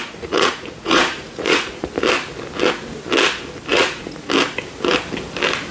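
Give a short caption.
Dry chalk bars being bitten and chewed.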